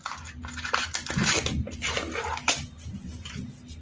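Thin plastic yogurt pot crinkling as it is squeezed to empty the yogurt into a glass mixing bowl: a run of short crackles that dies away about three seconds in.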